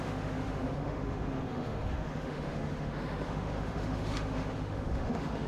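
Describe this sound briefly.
Fishing boat's engine running with a steady low hum, with water rushing along the hull and wind buffeting the microphone.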